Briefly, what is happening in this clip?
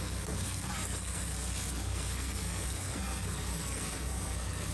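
Onions, tomatoes and garlic sizzling as they sauté in a wok, with a metal spoon clicking and scraping against the pan as it stirs.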